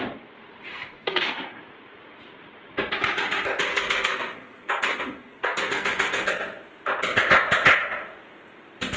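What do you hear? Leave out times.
Hammer driving nails into the edges of plywood panels to join a wardrobe box. It comes in runs of quick, sharp blows with short pauses between them.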